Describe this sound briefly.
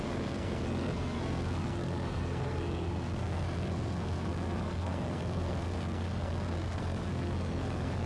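Engine and propeller of a high-wing light aircraft in cruise flight, heard loud and steady from inside the cabin: a constant low drone under a rush of air.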